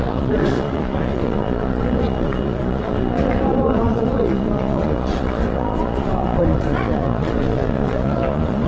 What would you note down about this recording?
Waiting for the train in Napoli, central railways station